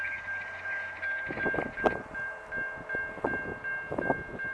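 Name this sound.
train horn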